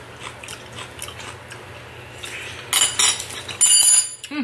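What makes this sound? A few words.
chopsticks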